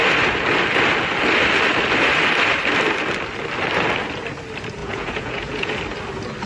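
Torrential rain, a dense steady hiss that swells and falls in strength and eases somewhat about four and a half seconds in.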